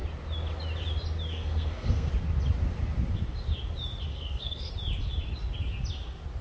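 Small birds chirping, a run of short, quick, falling chirps, over a steady low rumble of outdoor background noise.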